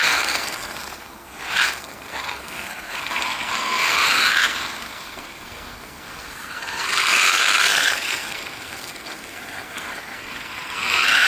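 3D-printed OpenRC F1 radio-controlled car's electric motor and gears whining, with tyre noise on asphalt, as it drives past several times. Each pass swells and fades over a second or two, and the whine rises and falls in pitch as the car speeds up and slows.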